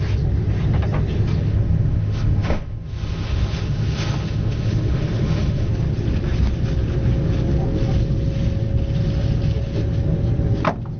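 Passenger train carriage in motion, heard from inside: a steady low rumble of wheels on rails. A sharp knock comes about two and a half seconds in and another near the end, and a thin steady tone sounds through the middle.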